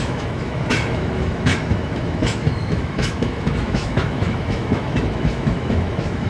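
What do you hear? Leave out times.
Long aggregate train of bogie hopper wagons rolling past.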